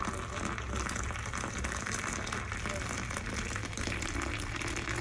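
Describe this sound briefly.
Hot milky drink pouring in a thin, steady stream into a ceramic mug and filling it with froth.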